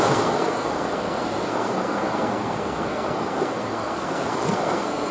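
Steady wash of seawater along a harbour breakwater, an even rushing noise with no distinct splashes.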